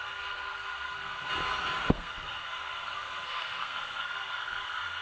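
HO scale model freight train running along the track, a steady whirring run with several held tones. A single sharp knock sounds about two seconds in.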